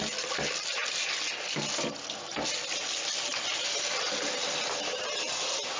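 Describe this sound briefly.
Kitchen tap running into a plastic bowl of diced aubergine as hands rinse and stir the cubes, with a few knocks of the plastic bowl and colander against the stainless steel sink.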